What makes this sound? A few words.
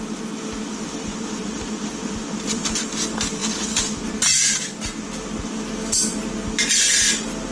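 sheet metal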